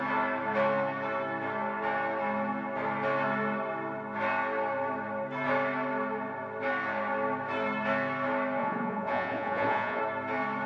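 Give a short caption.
Five swinging church bells, tuned a°, c♯', e', f♯' and a', ringing together in a full peal.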